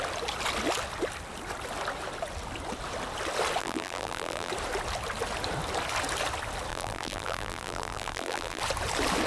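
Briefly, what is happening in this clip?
Goldfish tank water gurgling and bubbling.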